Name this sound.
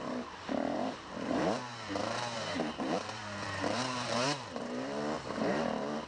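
motorcycle engine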